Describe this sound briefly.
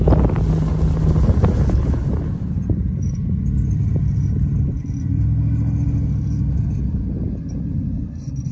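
Off-road Jeeps' engines running as they crawl a rocky desert trail.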